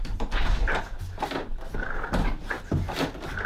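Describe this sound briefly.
Door latch and door swung open fast.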